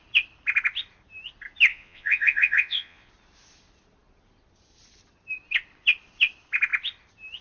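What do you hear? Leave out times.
Birds chirping.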